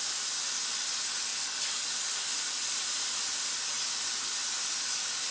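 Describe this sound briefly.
Bathroom tap running steadily into a sink: a constant, even hiss of falling water.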